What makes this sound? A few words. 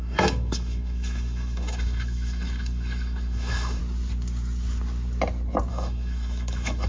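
paint can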